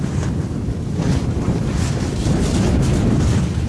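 Wind buffeting the microphone as a steady low rumble, with irregular crunching footsteps in snow from about a second in.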